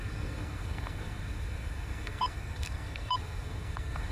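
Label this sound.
diesel locomotive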